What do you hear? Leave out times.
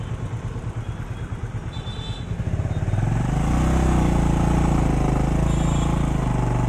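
Highway traffic on an Indian road: a steady wash of passing vehicles and tyre noise, with a few short horn toots.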